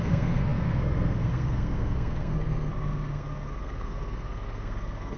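Delivery truck's engine running at low speed, heard from inside the cab as it drives slowly; the engine note eases off and quietens a little about halfway through.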